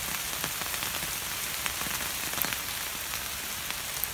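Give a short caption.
Heavy rain falling steadily, with scattered sharper drop hits.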